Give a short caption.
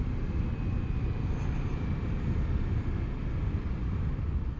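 Steady wind noise on the microphone mixed with the running of a Kawasaki Ninja 650's parallel-twin engine as the motorcycle slows from about 70 to 50 km/h.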